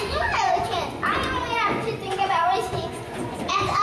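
Young children's high-pitched voices speaking lines, in short phrases with pauses between.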